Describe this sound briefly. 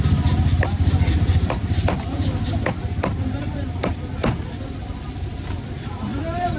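A large curved fish knife chopping through fish into a wooden log chopping block.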